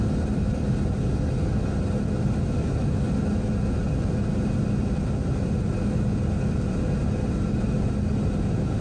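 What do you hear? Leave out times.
Cabin noise inside a Boeing 717-200 on approach with flaps extended: a steady roar of airflow and the rear-mounted Rolls-Royce BR715 turbofans.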